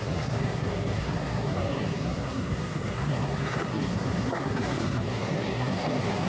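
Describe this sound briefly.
Suzuki Carry minivan's engine running steadily as the van drives over a rough gravel and dirt road, with tyre and gravel rumble under it.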